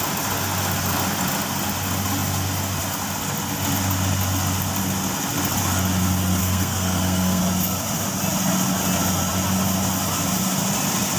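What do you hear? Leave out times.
Kubota rice combine harvester's diesel engine running steadily under load as the machine cuts and threshes rice, its low drone dipping briefly a few times, with a dense rushing clatter of the harvesting mechanism over it.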